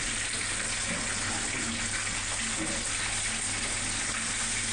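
Fish soup boiling hard in an aluminium wok on a gas stove: a steady bubbling hiss, with a faint low hum underneath.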